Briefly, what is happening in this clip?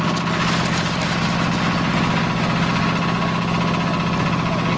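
An engine running steadily with an even low hum, probably driving the hoist that lifts fish crates off the boat, with a few sharp knocks along the way.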